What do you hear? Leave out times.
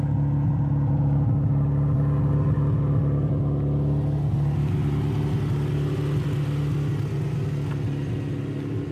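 Toyota TownAce van's engine running at a steady idle, heard at the tailpipe through its newly fitted muffler and 3-inch flared stainless steel exhaust tip: a steady low exhaust note. After a brief silence.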